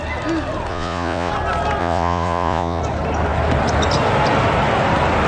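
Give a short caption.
Basketball game crowd: many overlapping voices and shouts.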